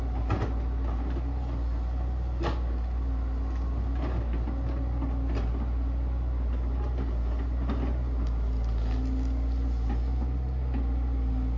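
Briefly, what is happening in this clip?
Kobelco SK100-1 excavator's diesel engine running steadily.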